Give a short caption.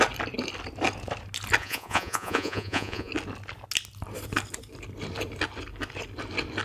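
Close-miked chewing and crunching of a mouthful of beef bulgogi with crisp fresh napa-cabbage kimchi (geotjeori), many irregular wet crunches with a few short pauses between bites.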